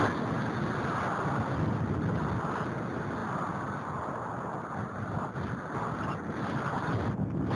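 Wind rushing over the microphone of a camera mounted on a radio-controlled glider in flight: a loud, dense, steady buffeting with no motor tone.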